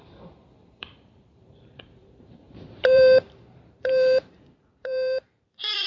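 Time-signal pips: three short, identical beeps one second apart, then a longer, higher tone about six seconds in that marks the second.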